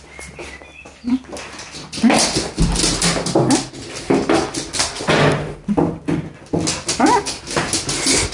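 A dog whimpering and whining, several short high whines that bend up and down starting about two seconds in, with sharp clicks and scuffs in between; the dog is stressed.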